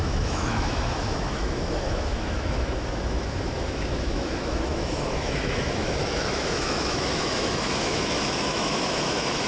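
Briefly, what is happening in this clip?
Steady rushing roar of falling water mixed with wind buffeting the microphone, with a few brief knocks along the way.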